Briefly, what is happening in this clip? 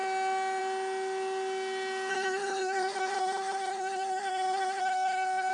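Table-mounted router running at full speed with a steady high whine, a round-over bit cutting the edge of a cherry guitar body as it is fed past.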